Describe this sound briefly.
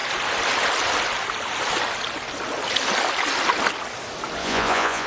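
Rushing, splashing water that swells and eases in irregular surges.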